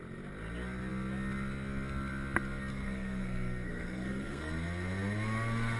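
Honda scooter engine pulling away: its pitch rises about half a second in, eases off around the middle, then climbs again and holds steady. A single sharp click about two and a half seconds in.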